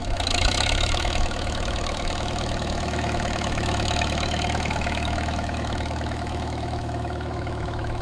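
Farmall H tractor's four-cylinder gasoline engine running steadily through a straight-pipe exhaust as the tractor drives across a field.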